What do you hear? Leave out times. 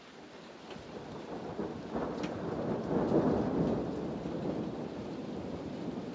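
A long rolling thunder rumble over steady rain.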